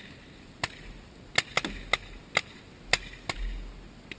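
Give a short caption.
Paintball markers firing: scattered sharp pops, often several in quick succession, coming in volleys across the field.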